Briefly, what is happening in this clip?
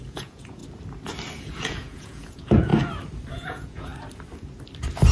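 Kittens lapping milk from ceramic bowls: soft, scattered wet licking clicks.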